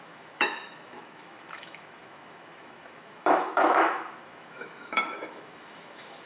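Ceramic bowls clinking: a ringing clink about half a second in, then hot water splashing briefly into a ceramic dish, then a few more clinks as the small bowl shifts in the water.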